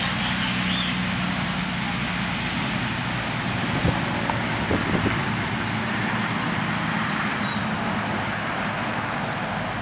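A motor engine running steadily with a low hum over a wash of outdoor traffic noise, with a few faint knocks about three and a half to four and a half seconds in.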